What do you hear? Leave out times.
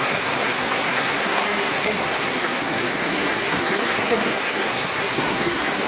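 Rain-swollen stream running fast over a small cascade: a steady rush of water.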